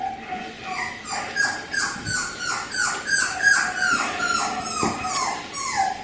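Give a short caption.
Young beagle puppy whimpering.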